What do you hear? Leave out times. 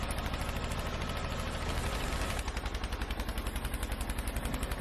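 Small toy DC motor on a homemade mini tractor driving a belt-driven homemade water pump, running with a loud, rapid, steady clatter.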